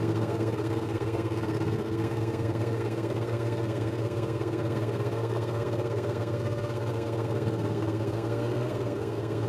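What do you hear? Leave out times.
Brabham BMW BT52's 1.5-litre turbocharged BMW M12/13 four-cylinder Formula One engine running at a steady idle.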